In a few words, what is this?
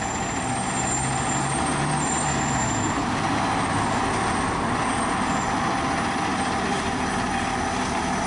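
siren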